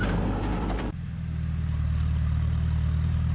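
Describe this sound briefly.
Tractor engine running steadily under load while pulling a plow through garden soil.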